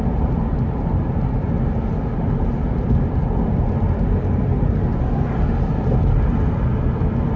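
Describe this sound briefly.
Steady road noise inside a moving car's cabin: a continuous low rumble of tyres and engine on a wet road.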